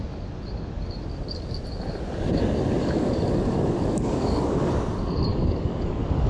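Wind buffeting the microphone over the wash of breaking surf, gusting louder about two and a half seconds in, with the faint ticking of a spinning reel being cranked.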